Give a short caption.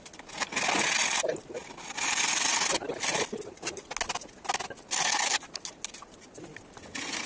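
Machete chopping and shaving bamboo.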